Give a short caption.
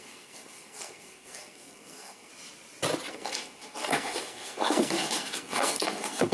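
Cardboard collector's box handled and its lid worked open by hand: bursts of card rubbing, scraping and tapping.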